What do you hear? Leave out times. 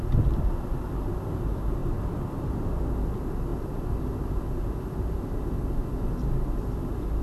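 Inside a moving car, picked up by a windshield-mounted dashcam's microphone: steady low engine and tyre rumble while driving in traffic.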